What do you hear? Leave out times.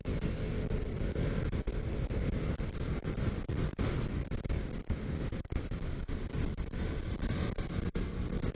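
Yamaha FZ-07 motorcycle's parallel-twin engine running at road speed, its pitch rising and falling with the throttle, under heavy wind rush on the microphone.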